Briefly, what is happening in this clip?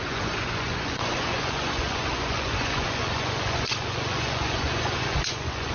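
Small fire of dry grass and bamboo crackling.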